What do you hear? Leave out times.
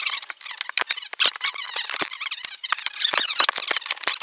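High-pitched, squeaky chatter with no low end, typical of table talk played back sped up. The voices come out too high and fast to make out words.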